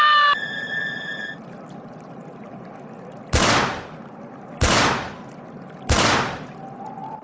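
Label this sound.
gunshot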